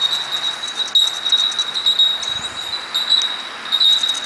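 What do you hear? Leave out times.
A nature soundtrack of small animals calling: a dense chorus of many short, high chirps.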